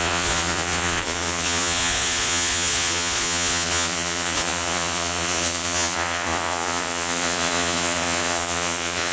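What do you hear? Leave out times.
Fried chicken pieces sizzling in a hot wok of sauce as a metal ladle stirs and tosses them, with scattered clanks and scrapes of the ladle against the wok.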